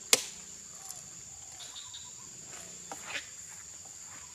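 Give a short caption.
Sharp, irregular knocks of oil palm fruit bunches being loaded into a truck bed with a spiked pole, about six in all.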